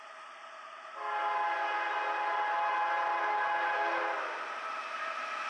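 Air horn of an approaching CSX GE ES44AH freight locomotive sounding a multi-note chord. One long blast of about three seconds starts a second in and eases off, then a second blast begins near the end.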